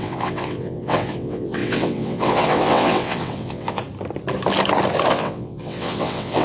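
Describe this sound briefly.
Plastic toy packaging and a plastic bag crinkling and rustling in short bursts as packaged toys are picked up and set down.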